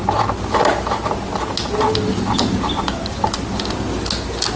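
Screwdriver turning out an already-loosened screw from the underside of a Suzuki Raider R150's plastic fairing, with scattered light clicks and taps of metal on plastic.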